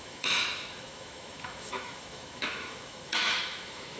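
Two sharp knocks about three seconds apart, each with a short ring, and a few lighter taps between them: small hard sugarcraft tools being handled and set down on the work table.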